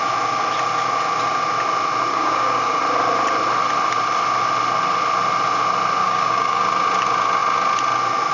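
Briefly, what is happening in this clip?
Benchtop milling machine running steadily, its small end mill cutting a slot for a locating pin in an aluminum bearing block: a constant whine over an even hiss.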